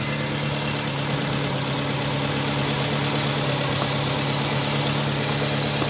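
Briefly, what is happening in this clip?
A car engine idling steadily with an even hum.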